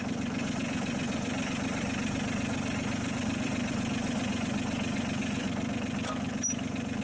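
Kubota B8200 tractor's three-cylinder diesel engine idling steadily, with one brief click near the end.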